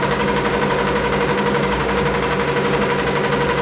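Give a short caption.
Multi-needle embroidery machine stitching at speed with a steady running clatter.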